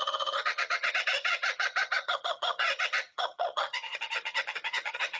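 Laughing kookaburras calling: a long run of rapid cackling notes, about nine a second, with a brief break a little past halfway.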